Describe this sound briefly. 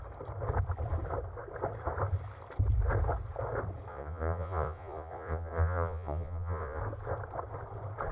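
Water splashing and sloshing against the hull of a small paddled craft as a double-bladed paddle dips on alternate sides, with wind buffeting the microphone.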